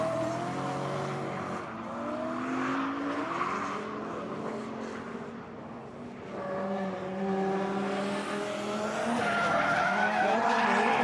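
BMW E92 M3's V8 revving up and down as the car drifts, with tyres skidding and squealing in wheelspin. The engine note eases a little around the middle, then climbs and holds high near the end.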